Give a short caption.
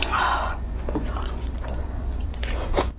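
Close-miked eating of spicy instant ramen with soft tofu.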